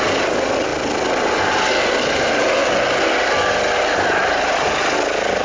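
Eurocopter EC135 air ambulance helicopter hovering close to the ground: a steady, loud rotor and engine noise with a thin high whistle over it, cutting off suddenly near the end.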